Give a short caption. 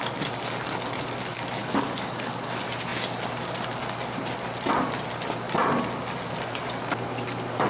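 Kitchen work noises.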